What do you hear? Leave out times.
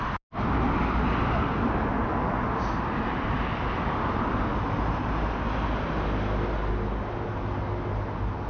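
Steady road traffic: cars passing along a busy road.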